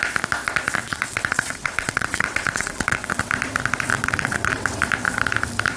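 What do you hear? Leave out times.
Rapid tapping on a hard object close to the microphone as an ASMR trigger.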